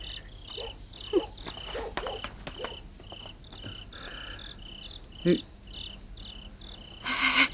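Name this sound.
cricket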